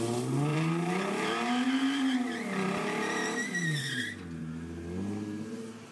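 The 3.7-litre V6 of a Mustang revs up and down twice during a drag-strip burnout. The spinning rear tyres squeal through the first rev and cut off sharply about four seconds in, and the engine then drops back to a low rumble.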